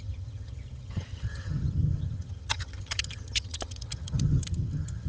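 Low gusts of wind rumbling on the microphone, twice, with a quick scatter of small sharp clicks and taps in between.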